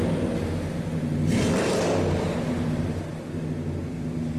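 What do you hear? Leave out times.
The truck's 5.0-litre fuel-injected, supercharged Ford V8 starts and settles into a steady idle.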